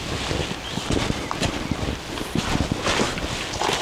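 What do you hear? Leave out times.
Footsteps of someone walking along a rocky dirt trail: irregular knocks and scrapes of feet on stone and grit.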